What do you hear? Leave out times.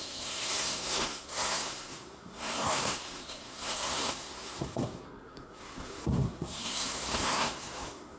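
Clear plastic wrapping crinkling and rustling in irregular bursts as it is pulled and bunched off a new upholstered office chair. A few shorter, lower sounds are mixed in.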